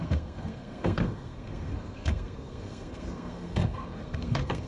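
Plastic deck hatch lids on a skiff being handled, opened and shut, giving about five sharp knocks and clunks over a steady background din.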